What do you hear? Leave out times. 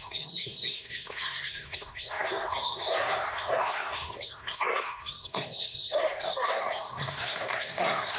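Chickens clucking and small birds chirping, the chirps quick falling notes repeated many times over, over a steady high-pitched hiss.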